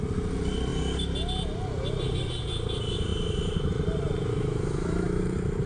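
Yamaha R15 V3's single-cylinder engine running at a steady cruising speed in traffic, with other motorcycles close alongside. A high, broken whine sounds on and off through the middle.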